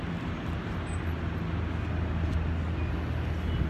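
Steady low drone of a motor vehicle engine with road noise, the low hum strengthening somewhat after the first second.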